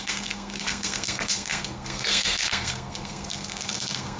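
Clear plastic wrapping crinkling and crackling as it is pulled off a new flexible tripod, in a dense run of sharp crackles that thins out about three seconds in.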